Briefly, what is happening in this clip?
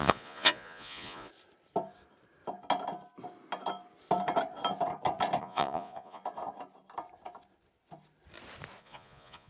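Cant hook biting into the bark and a large log shifting and rolling on a portable sawmill's steel bed: irregular knocks, clicks and scrapes.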